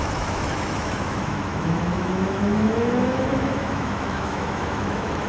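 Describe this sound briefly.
Steady outdoor rumble of engine and traffic-type noise.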